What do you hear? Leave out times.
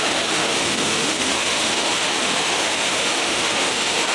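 High-pressure water jetter wand spraying into a metal channel drain, a loud steady hiss and rush of water blasting grease and grime off the channel. The spray starts abruptly as the trigger is pulled and holds steady.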